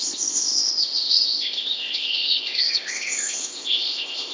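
Small birds chirping in quick, high, repeated notes, several overlapping at once.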